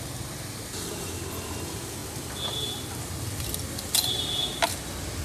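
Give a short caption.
Electric well pump running steadily with a low hum while its discharge pipe pours a heavy stream of muddy water into an open pit, splashing.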